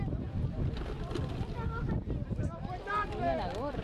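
Wind buffeting the microphone in a steady low rumble, with players shouting across a rugby pitch; a longer wavering shout about three seconds in is the loudest sound.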